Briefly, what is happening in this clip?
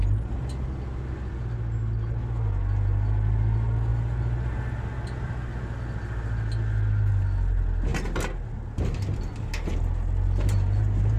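A vehicle driving slowly along a rough village road: the engine running with its pitch rising and falling as speed changes, over tyre and road noise.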